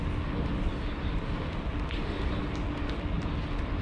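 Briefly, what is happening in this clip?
Steady wind and road noise while riding along a road.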